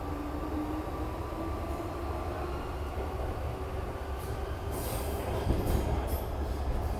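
Cabin noise of a Metro-Cammell M-Train electric multiple unit running through a tunnel: a steady deep rumble from wheels and running gear with a motor hum slowly rising in pitch. From about four and a half seconds in, a high-pitched wheel squeal and clicks join it.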